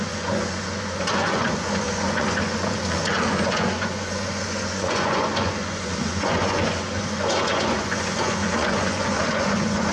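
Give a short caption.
Komatsu PC200-6 excavator's diesel engine running steadily while its bucket digs into and drops broken concrete rubble.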